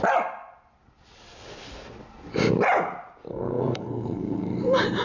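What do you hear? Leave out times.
Pembroke Welsh corgi puppy barking.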